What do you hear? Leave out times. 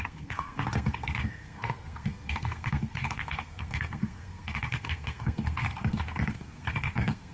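Steady fast typing on a modded Royal Kludge RK68 mechanical keyboard: lubed RK Red linear switches under PBT keycaps, with foam in the case and band-aid-modded stabilisers, giving a dense run of key clicks with a low, damped body to each stroke.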